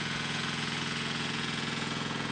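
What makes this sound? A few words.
lorry engine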